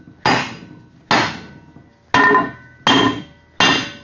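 Mallet striking a bent aluminium bracket clamped in a bench vise, five blows a little under a second apart, each with a short metallic ring, as the piece is shaped to fit the fender's curve.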